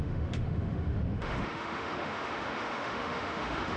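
Steady low rumble of a moving road vehicle, heard from inside as it drives along. About one and a half seconds in it cuts abruptly to a steady hiss.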